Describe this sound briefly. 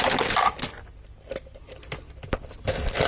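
Small stones clattering against one another in dense runs of clicks, in four long spells with short pauses between.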